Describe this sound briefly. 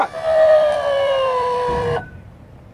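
RV hydraulic leveling-jack pump whining as the rear jacks ground and take the weight, its pitch sinking slowly under the load.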